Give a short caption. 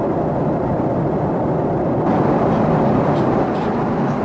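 Cabin noise of a Boeing 777-300ER airliner in flight.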